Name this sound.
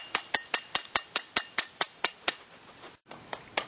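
bottle slap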